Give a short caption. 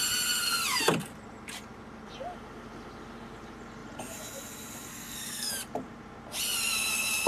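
Cordless drill driving screws into a timber wall frame: three high-pitched whining runs, each winding down in pitch as the motor stops, with small knocks and clicks in between.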